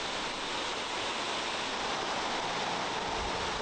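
A large waterfall close by: a loud, steady rush of falling water.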